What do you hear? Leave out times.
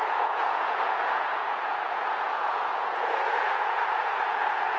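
Football stadium crowd noise from the stands, a steady din of many voices and clapping.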